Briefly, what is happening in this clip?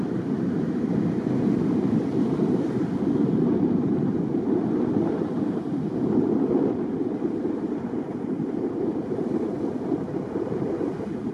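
Wind blowing over the microphone mixed with breaking surf: a steady rushing noise that swells a little and eases without any clear rhythm.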